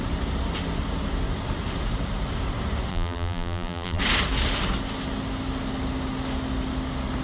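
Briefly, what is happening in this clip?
Inside an ADL Enviro500 MMC double-decker bus with a Cummins L9 Euro 6 straight-six diesel, running steadily at speed: a continuous engine and road drone with low steady tones.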